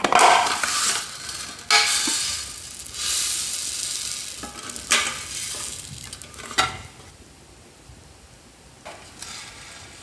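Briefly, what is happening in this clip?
Small decorated metal tin boxes handled and opened: sharp metallic clicks and clatter of the lids and tins, a handful of them spread through, with spells of rustling as the small beads and sequins inside shift.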